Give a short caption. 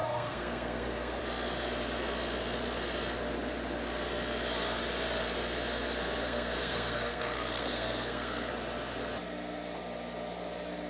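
Baldor bench grinder running, a rusty steel hammer head held against its wire-brush wheel to scrub off the rust. A scratchy hiss of wire on steel comes in two long stretches over the steady motor hum.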